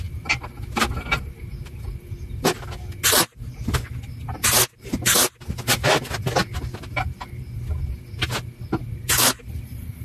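A scattering of short, sharp knocks and crackles from work on square steel tubing at a steel welding table, about a dozen in all, the loudest around three, five and nine seconds in.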